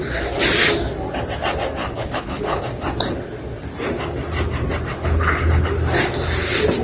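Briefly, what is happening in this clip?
Colour pencil scratching on paper in many short, quick strokes as a drawing is shaded in; faint.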